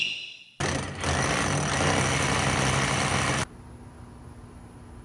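A power drill running for about three seconds, cutting through drywall. It starts and stops abruptly.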